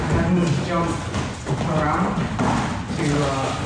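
Kickboxing sparring on a matted gym floor: one sharp impact about two and a half seconds in, a strike landing or a foot hitting the mat, with voices talking around it.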